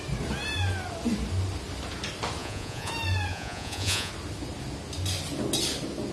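A cat meowing twice, each call rising and falling in pitch, with a few metal clinks and scrapes of a spatula against a steel wok.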